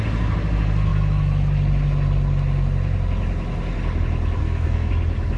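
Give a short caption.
Beta Marine 35 inboard diesel engine freshly started and idling steadily.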